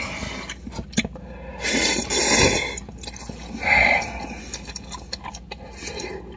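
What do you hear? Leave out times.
A person eating instant cup noodles, slurping noodles in and chewing, in short bursts with quieter gaps.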